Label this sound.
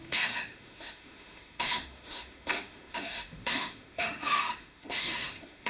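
spatula stirring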